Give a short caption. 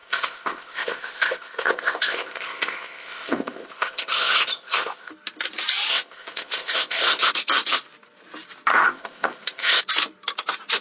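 Wood being handled and pushed against a wall, with tools picked up and set down. This comes as a string of separate rubbing and scraping bursts.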